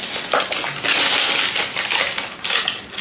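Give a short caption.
Paper rustling and crinkling as a receipt and shoe packaging are handled.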